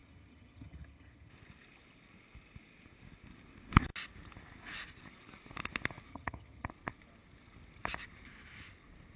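Scattered knocks and clicks from people moving about with fishing gear, with one sharp knock about three and a half seconds in and a quick run of clicks a couple of seconds later, over a faint steady hiss.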